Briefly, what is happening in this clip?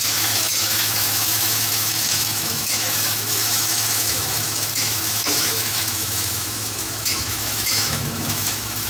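Chopped okra sizzling in hot oil in a kadhai as it is scraped in from a steel plate, with sharp clicks and scrapes of a spatula against the plate and pan.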